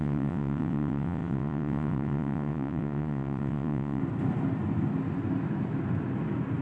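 Hyundai i20 cruising at highway speed, heard from inside the cabin: a steady low rumble of engine and tyre-on-road noise.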